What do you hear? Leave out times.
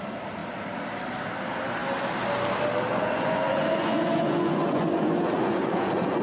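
Electric tram drawing away and accelerating past.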